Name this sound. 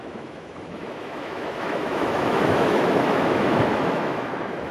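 surf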